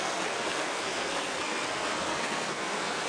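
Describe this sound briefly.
Rain-swollen, muddy forest stream rushing steadily over rocks and small cascades.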